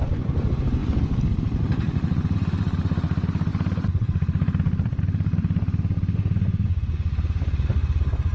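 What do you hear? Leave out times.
Motorcycle engine running steadily as the bike is ridden, a low throb heard from the rider's own machine.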